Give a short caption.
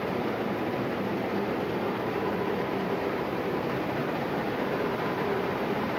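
Old-style rice mill machinery running: a loud, steady mechanical din with rattling and a thin steady whine in it.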